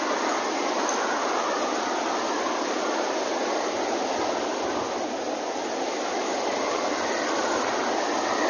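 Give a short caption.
Whitewater pouring over the lip of a rock-ledge waterfall.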